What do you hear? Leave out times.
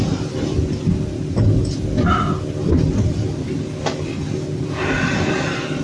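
Steady low electrical hum inside the cab of a standing class 163 electric locomotive, broken by a few short knocks and clicks.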